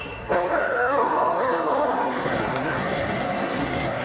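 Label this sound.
passenger train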